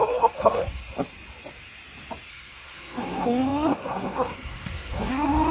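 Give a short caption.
Black mottled heavy Cochin chickens clucking and calling in short bursts.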